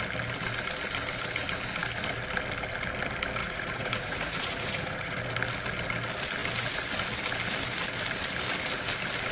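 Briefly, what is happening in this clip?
A few light clicks as the watch bezel is handled and fitted onto the threaded spindle.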